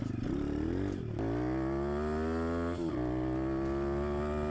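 RFZ 150 pit bike's 150 cc four-stroke single running hard under throttle through its stock exhaust, its pitch climbing steadily. The engine note dips briefly about a second in and again near three seconds, then pulls on.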